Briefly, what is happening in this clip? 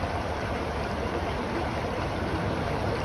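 Shallow rocky creek running.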